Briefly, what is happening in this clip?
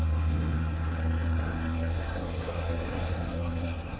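Low engine rumble of a distant heavy vehicle, growing steadily louder.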